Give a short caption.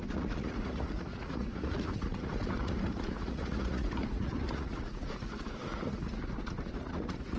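Specialized Stumpjumper Evo Alloy mountain bike descending rocky, leaf-covered singletrack at speed: continuous tyre rumble and crunch over leaves and stones, with a steady run of small knocks and rattles from the bike over the rough ground.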